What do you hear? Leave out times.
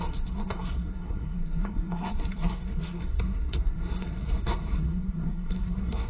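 Small clicks and scrapes of a push-on wire connector being worked off a contactor's coil terminal and handled.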